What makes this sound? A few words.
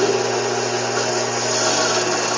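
metal lathe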